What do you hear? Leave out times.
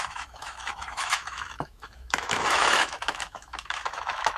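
Compressed raw pu-erh tea cake (sheng puer bing) being handled close up: irregular dry crackling and rustling of the pressed leaves.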